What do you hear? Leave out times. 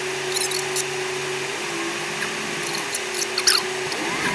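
Fast-forwarded in-car audio from an off-road vehicle driving on sand: a steady engine drone pitched up by the speed-up, overlaid with repeated squeaky chirps.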